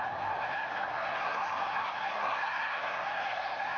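Chevrolet Corvette C8's rear tyres squealing steadily in a sustained drift, over its V8 engine running under power.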